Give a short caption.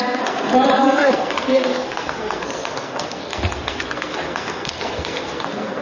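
Table tennis balls ticking off paddles and tabletops during rallies, a string of short, sharp, irregular clicks, with play at several tables in the hall overlapping.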